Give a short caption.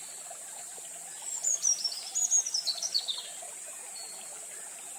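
Outdoor ambience of birds calling in short, scattered chirps, some falling sharply in pitch, over a steady high insect drone.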